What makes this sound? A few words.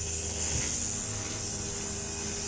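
stump grinder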